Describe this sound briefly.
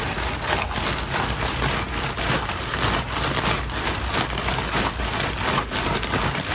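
A zip-top plastic bag of cut fruit with sugar and a little water shaken about by hand, the plastic crinkling steadily as the contents slosh inside, dissolving the sugar for fermenting fruit bait.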